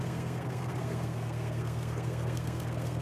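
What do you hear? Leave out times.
Massey tractor engine running steadily under load as it drags a felled ash log out of the woods.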